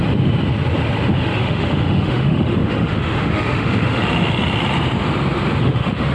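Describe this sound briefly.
Steady road traffic noise from close behind a rear-engined Hino RN coach: a low engine drone mixed with tyre and wind noise, with no sudden events.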